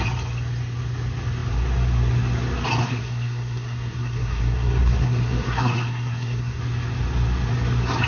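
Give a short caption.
Consul CWE13AB 13 kg top-load washing machine draining a full load.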